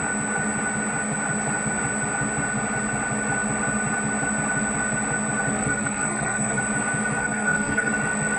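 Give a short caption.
Motor-driven beeswax comb foundation roller mill running steadily, its gear drive and hexagon-embossed rollers turning as it cold-rolls a wax sheet: an even mechanical hum with a constant high whine.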